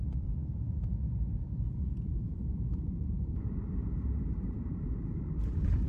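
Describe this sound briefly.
Steady low rumble of a jet airliner heard from inside the cabin.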